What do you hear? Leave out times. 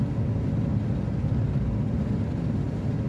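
Steady road and engine noise of a car cruising at constant speed, heard from inside the cabin: a low, even rumble with no changes.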